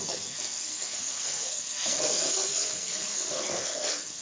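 Spiced tomato, ginger-garlic and chilli masala sizzling in a steel pan on a gas flame as it is fried and stirred, a steady hiss that grows louder about two seconds in.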